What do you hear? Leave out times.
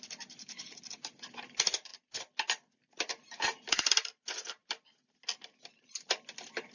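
Sharp metal clicks and knocks of steel bar clamps being set and screwed tight across a wooden panel.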